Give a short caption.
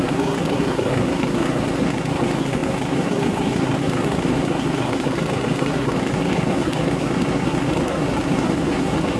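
Harbor Freight Predator 3500 inverter generator running steadily with an even, unchanging drone, under a load of about 1800 watts.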